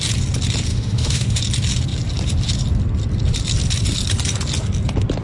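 Rapid clicking and rattling of a hard jerkbait's treble hooks, with scraping against the float tube's apron, as a barracuda is worked off the hook. It comes in two spells with a short lull about halfway, over a steady low rumble.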